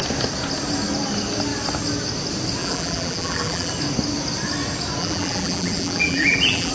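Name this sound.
insects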